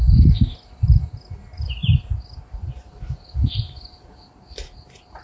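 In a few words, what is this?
rooster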